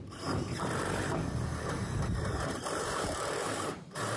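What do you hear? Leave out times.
Power drill driving a self-drilling screw into metal roof sheeting.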